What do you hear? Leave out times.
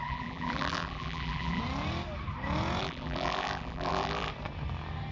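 Drift cars sliding sideways through the corners, tyres squealing and skidding while the engines rev up and down over and over.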